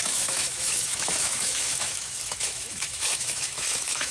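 Dry corn husks and leaves rustling and tearing as an ear of corn is husked by hand on the stalk: irregular crackling and rustling with a few sharper cracks.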